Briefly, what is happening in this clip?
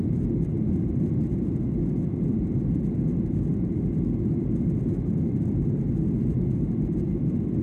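Cabin noise inside a Boeing 737-800 during its climb after takeoff: the CFM56 jet engines and rushing air make a steady, low rumble that does not change.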